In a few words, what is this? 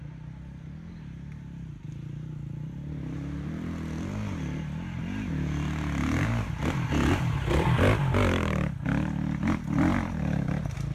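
dirt bike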